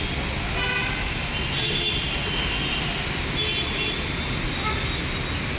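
Steady hiss of heavy rain and traffic on a wet city road, with vehicle horns honking: a short blast about a second in, then higher honks around two and four seconds in.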